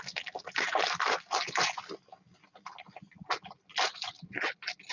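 Crinkling and crackling of plastic packaging being handled, as a pack of card top loaders is fetched and opened; busy for the first two seconds, then sparser crackles with a short flurry about four seconds in.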